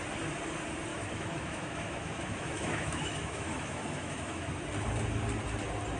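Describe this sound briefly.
Cabin noise inside a moving bus: the engine drones steadily under the hiss of tyres on a wet road.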